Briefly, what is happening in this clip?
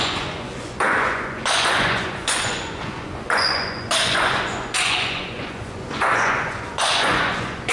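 Table tennis rally.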